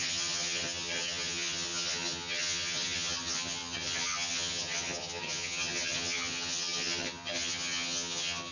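Clams in their shells being stir-fried in a metal wok: steady sizzling with the shells clattering and scraping against the pan as they are stirred and tossed.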